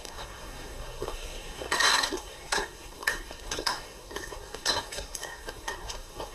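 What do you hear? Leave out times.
Close-miked eating of crunchy chatpate, a spiced puffed-rice snack: crisp crunching and mouth sounds, with a metal spoon clicking against ceramic plates.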